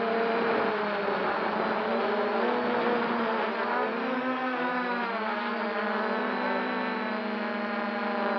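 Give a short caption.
Quanum Venture quadcopter's electric motors and propellers whining in flight over a rush of wind and prop wash, as heard by a camera mounted under the airframe.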